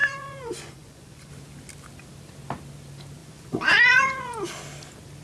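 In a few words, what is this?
cat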